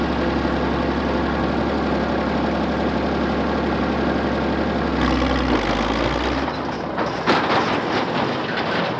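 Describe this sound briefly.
Caterpillar No.6 track loader shovel's diesel engine running steadily as the crawler drives off a trailer.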